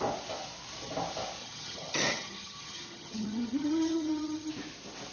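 Cookware and utensils knocking on a stovetop and counter, with one sharp metallic clank about one and a half seconds in. Later a voice hums a held, slightly rising note.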